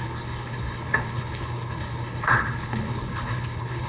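Wooden spoon stirring thick meat and tomato sauce in an enameled cast-iron pot: soft wet squishing, with a faint knock about a second in and a sharper knock about two and a half seconds in. A steady low hum lies underneath.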